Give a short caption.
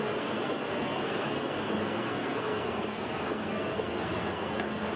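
London Underground 1972 Stock tube train braking to a stop at a platform.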